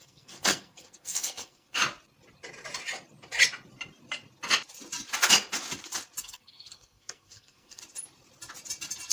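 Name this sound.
hammer and chisel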